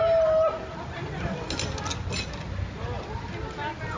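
A person's voice holding a short call about half a second long at the start, then low outdoor background noise with a few brief clicks.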